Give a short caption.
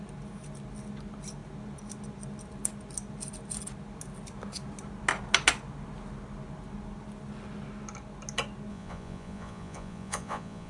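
Small sharp clicks and ticks from capacitors and crocodile-clip test leads being handled to connect a capacitor to an LCR meter, over a low steady hum.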